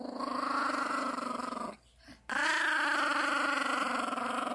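A small Morkie (Maltese–Yorkshire terrier cross) growling in play while tugging and mouthing: two long, rough growls with a short break about two seconds in, the second louder. It sounds vicious but is play growling.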